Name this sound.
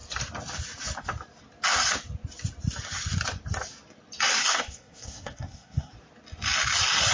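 knife cutting paper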